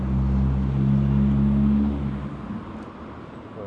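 A motor vehicle's engine running close by on a city street, a steady low hum that stops about two and a half seconds in, over general traffic noise.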